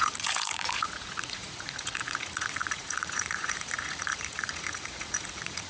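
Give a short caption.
Brewed coffee draining through a mesh pour-over filter into a titanium mug.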